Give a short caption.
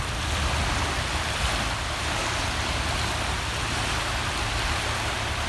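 Small sea waves lapping and washing up a shallow pebbly sand beach in a steady hiss, with a low rumble of wind on the microphone.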